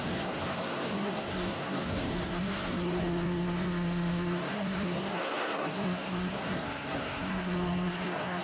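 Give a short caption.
Vintage Hoover Junior upright vacuum cleaner running over carpet, its motor giving a steady hum.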